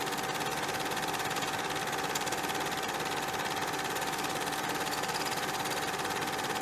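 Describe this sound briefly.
Steady mechanical whirring with hiss and a constant mid-pitched hum, with a few faint clicks.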